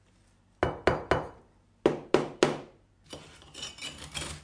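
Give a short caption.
Knocks, clinks and rustling scrapes of stiff cardboard sheets being laid out over the floor and metal hand tools being handled.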